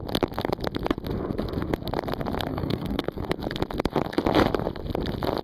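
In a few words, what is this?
wind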